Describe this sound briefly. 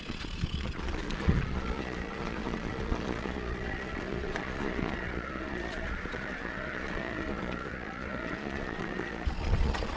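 Mountain bike ridden over a rough, sandy dirt trail, heard from a camera on the bike: tyres rolling and the bike rattling over bumps, with heavy gusts of wind on the microphone.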